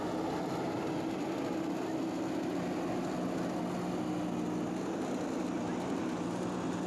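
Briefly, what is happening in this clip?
JCB 3DX backhoe loader's diesel engine running steadily under load while the backhoe digs, its pitch shifting slightly as the hydraulics work.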